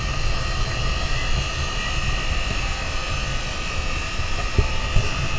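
Wind buffeting the microphone in uneven gusts over the boat's machinery running with a steady hum and a high whine.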